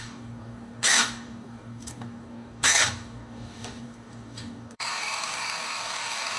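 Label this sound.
hand mixer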